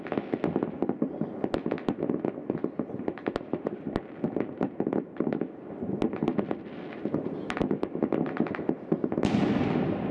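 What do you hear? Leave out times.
Aerial fireworks display: continuous rapid crackling of many small star shells.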